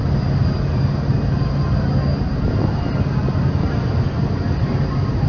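Large passenger ferry's diesel engines running steadily underway: a constant low rumble with a steady hum, mixed with the wash of water along the hull.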